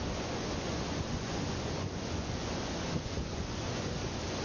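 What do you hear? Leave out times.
Steady, loud rushing of a large waterfall's falling water, an even noise with no breaks.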